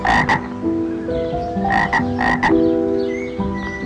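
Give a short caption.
Frog croaking.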